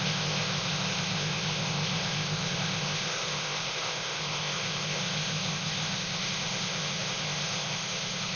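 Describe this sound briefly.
Angle grinder running steadily with an orange polishing wheel, steel needle-nose pliers pressed against it with a steady hiss of polishing.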